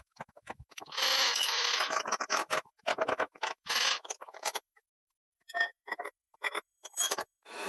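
Clanks, knocks and scraping of a steel workpiece and tools being handled at a Bridgeport milling machine's Kurt vise, with two sharp metal clinks that ring briefly about five and a half and six and a half seconds in. A steady hiss rises near the end.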